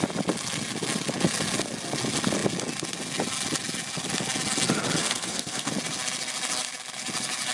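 Tesla coil firing, small sparks shooting from its toroid with a steady crackling buzz that dips briefly near the end.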